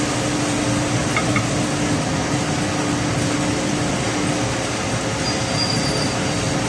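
Steady roar of commercial kitchen ventilation, with a steady low hum running under it.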